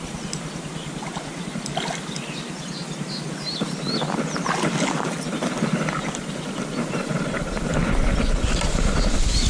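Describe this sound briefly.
Fishing tackle being handled: light knocks, clicks and rustling as a landing net is picked up and pushed out over the reeds, with faint small-bird chirps.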